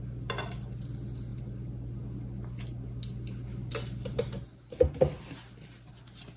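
Light clicks of metal kitchen tongs and plate handling, then two sharp knocks about four and a half seconds in as the tongs are set down on the stone countertop. A steady low hum stops just before the knocks.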